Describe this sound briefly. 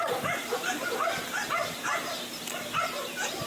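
Six-week-old English bulldog puppies whining and yipping in many short, rising and falling squeaks, one after another.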